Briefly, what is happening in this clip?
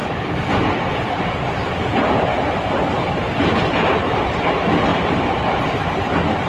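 Running noise inside an 81-722.1 metro car travelling through the tunnel: a steady rumble of wheels and tunnel, with occasional clacks as the wheels cross rail joints.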